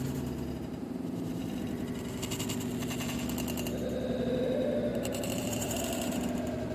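A steady machine hum, like a small motor running, with no distinct events.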